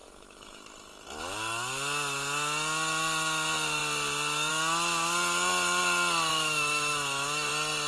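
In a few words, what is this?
chainsaw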